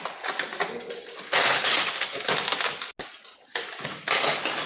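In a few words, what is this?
movement noise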